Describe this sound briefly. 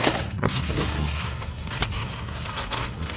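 Plastic bags crinkling and rustling in irregular crackles as a large clear bag full of small zip-lock bags of diamond-painting drills is handled and pressed down.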